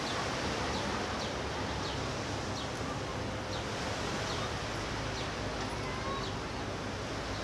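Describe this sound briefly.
Steady outdoor harbour ambience: an even rushing noise with a faint low hum underneath and scattered faint high ticks.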